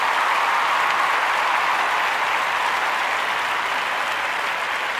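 Steady crowd applause, swelling up just before and holding even throughout.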